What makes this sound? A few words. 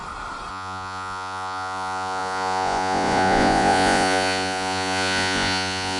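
train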